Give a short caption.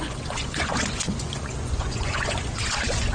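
Hands squelching and splashing in shallow muddy water while groping for fish: a string of short, irregular wet slaps and sucks, over a steady low rumble.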